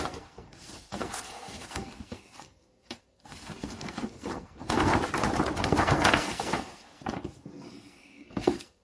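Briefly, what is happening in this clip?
Paper shopping bag rustling and crinkling in two long bursts as a shoebox is pulled out of it.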